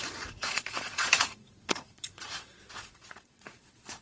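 Rustling and crinkling of the machete's cardboard box and paper packaging as they are handled for about the first second and a half, then a few light clicks and taps.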